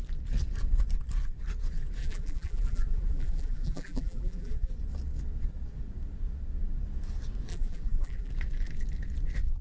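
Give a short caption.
Homemade no-glue, no-borax slime being stretched, squeezed and kneaded by hand, giving a dense run of small sticky clicks and pops over a low rumble.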